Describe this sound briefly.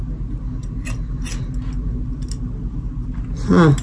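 Light, scattered clicks and ticks of thin sheet-metal pieces handled and fitted together: the bladed spinner of a metal tea light holder.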